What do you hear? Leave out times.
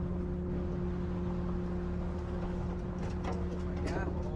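A boat's engine running steadily at constant revs, with water washing past the hull.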